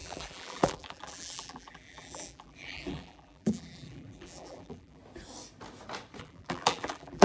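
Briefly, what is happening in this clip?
Irregular knocks, scrapes and rustling from a phone being handled, with skin and fingers rubbing close to its microphone.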